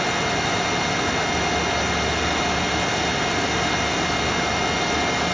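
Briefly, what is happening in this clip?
Hot air rework station blowing steadily on a processor chip to melt its solder pins onto the board: an even rush of air with a faint steady whine running through it.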